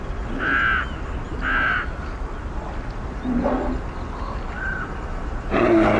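Crow caws: two short, harsh calls about a second apart, then a single fainter call later on. A low grunt comes in between.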